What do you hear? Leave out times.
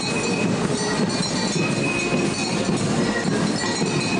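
Horse-drawn wagon with large wooden spoked wheels rolling past on a paved street: a steady rolling rumble and grind, with short high squeaks now and then.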